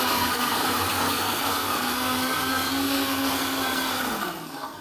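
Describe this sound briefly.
Mixer grinder motor running steadily, whipping egg whites and oil into mayonnaise in its jar.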